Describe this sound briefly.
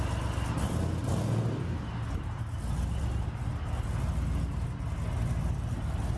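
Turbocharged pickup truck's engine idling as the truck creeps backward out of a trailer: a steady, low engine sound.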